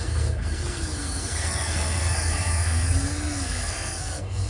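Huina 1593 RC excavator's small electric motors and gearboxes whirring in short spells as the upper body swings and the arm moves, the whine rising and falling in pitch.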